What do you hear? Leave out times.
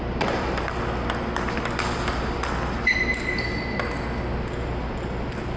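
Table tennis rally.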